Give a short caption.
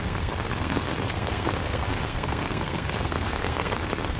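Steady rain, a constant patter of drops.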